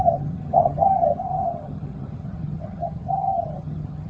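Spotted doves cooing: repeated phrases of a short note followed by a longer, falling coo. The loudest phrases come in the first second and a half, and a fainter phrase follows about three seconds in.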